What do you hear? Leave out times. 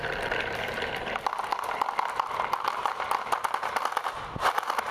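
Many glass marbles rolling and clattering down wooden and plastic marble-run tracks: a continuous rolling rumble full of rapid clicks as the marbles knock against each other and the track walls.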